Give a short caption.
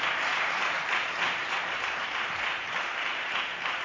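Audience applauding steadily, with a few voices.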